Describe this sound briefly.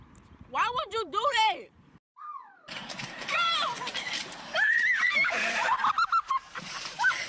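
Human voices shouting and shrieking.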